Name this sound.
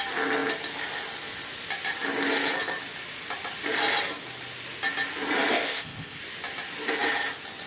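stirring food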